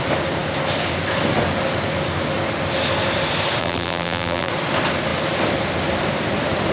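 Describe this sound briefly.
Sawmill band headrig and log carriage running.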